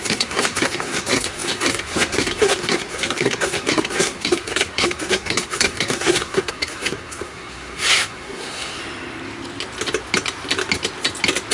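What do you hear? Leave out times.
Ratchet wrench clicking in quick, steady strokes as it turns the threaded spindle of a hydraulic bearing press, driving a new front hub bearing into the steering knuckle.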